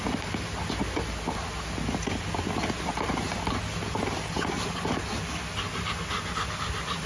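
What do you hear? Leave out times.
Golden retriever panting while gnawing a carabao horn chew.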